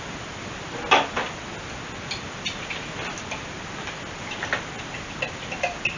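Glass jar of apple jelly tipped and emptied into a slow cooker: a sharp knock about half a second in, then faint, irregular clicks and taps of a utensil against the glass as the jelly is worked out.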